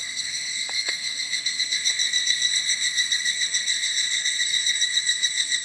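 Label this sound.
insects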